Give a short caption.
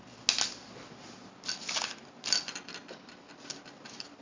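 Scattered clicks and clatters of small hard plastic toy pieces being handled on a tabletop: the broken shell pieces of a Smashers toy egg being fitted back together. A few short clusters of clicks come with quiet pauses between them.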